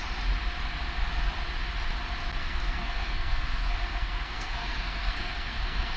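Steady background hiss with a faint low hum and no distinct sounds: the recording's room and microphone noise.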